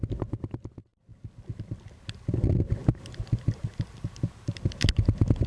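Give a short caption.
Muffled underwater rumbling and crackling picked up by a point-and-shoot camera sealed in a plastic waterproof bag, as water and the bag shift against the microphone.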